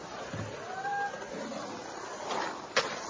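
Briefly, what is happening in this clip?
Skateboard wheels rolling on a concrete bowl.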